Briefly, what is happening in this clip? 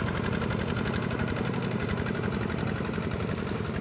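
Single-cylinder diesel engine of a Kubota two-wheel walking tractor running steadily under load as it pulls a disc plough through paddy mud. It fades gradually as the tractor moves away.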